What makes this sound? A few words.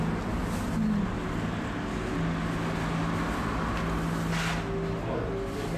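room ambience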